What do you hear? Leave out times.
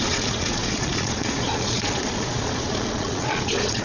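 Pumpkin, green beans and onion sizzling in a frying pan with coconut milk just poured in: a steady hiss with scattered small crackles.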